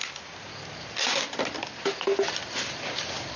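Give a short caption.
Nerf Mega Talon foam-dart blaster being loaded, primed and fired: an irregular string of sharp plastic clicks, clacks and snaps, with darts knocking plastic bottles over.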